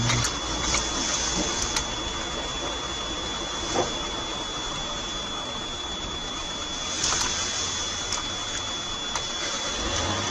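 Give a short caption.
Steady engine and road noise inside a moving car, picked up by a dashcam.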